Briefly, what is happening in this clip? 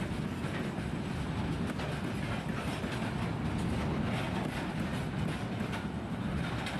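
Freight train wagons (open gondolas, a covered hopper and tank cars) rolling past close by: a steady heavy rumble with the wheels clattering continuously over the rail joints.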